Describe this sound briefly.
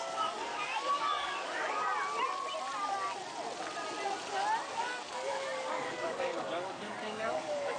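Many children's voices shouting and chattering at once over the steady hiss and splash of splash-pad water jets.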